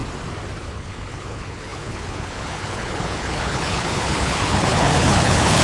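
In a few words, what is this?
waves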